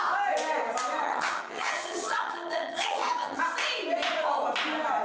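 Hand clapping, about two claps a second, over a woman's voice.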